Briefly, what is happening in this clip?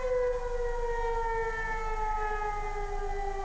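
Pole-mounted outdoor warning siren, running on battery backup, holds a steady wail whose loudness swells and fades as the horn rotates.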